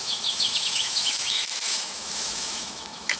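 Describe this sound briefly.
Dry, dead bracken fronds rustling and crackling as they are grabbed and pulled together by hand.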